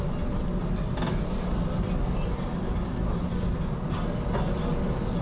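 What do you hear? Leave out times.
Inside a moving HTM GTL8 tram: a steady running rumble of wheels on rails and drive noise.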